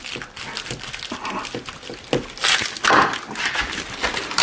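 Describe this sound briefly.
Clear protective plastic film being peeled by hand off peel-and-stick metal backsplash tiles, crackling and crinkling in irregular bursts, with a few short pitched sounds in between.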